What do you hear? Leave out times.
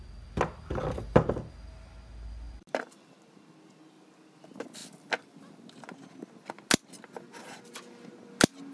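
Wooden lantern frame and thin wooden slats handled on a wooden workbench: scattered knocks and clacks.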